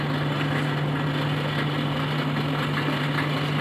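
A steady low machine hum with an even noise beneath it, unchanging throughout.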